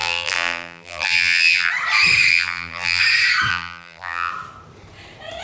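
Girls screaming in three long, high-pitched shrieks, startled by a small bird flying loose in the house, with a sharp knock about half a second in.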